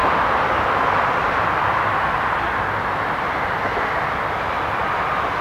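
Steady, even hum of distant city traffic.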